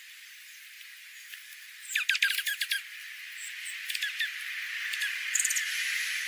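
Small songbirds twittering. A quick run of short chirps comes about two seconds in, and a few more calls follow around four and five and a half seconds, over a steady high hiss.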